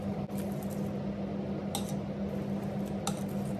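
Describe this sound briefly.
Metal offset spatula spreading whipped cream on a cake, with occasional sharp clicks as the blade knocks against the cake stand and the bowl of cream, over a steady low hum.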